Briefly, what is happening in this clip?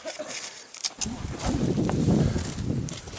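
Scuffs, clicks and scrapes of several hikers' boots and gear on granite boulders as they scramble up a rocky slope.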